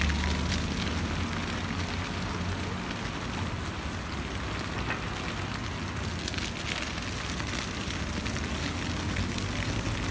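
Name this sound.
grass fire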